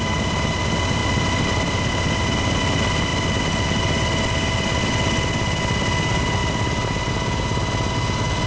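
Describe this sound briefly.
Helicopter cabin noise in steady flight: a constant rush of rotor and engine with a steady high whine over it, unchanging throughout.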